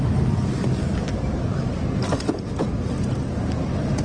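Steady low rumble with a few light clicks and knocks: a box of frozen waffles being handled at a freezer case and a shopping cart being pushed along.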